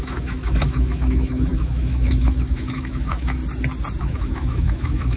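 Guinea pigs chewing and nibbling shredded carrot and lettuce: faint, irregular small crunching clicks.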